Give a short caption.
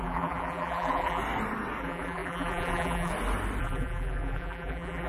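Road traffic: cars passing one after another, each swelling and fading, over a low rumble.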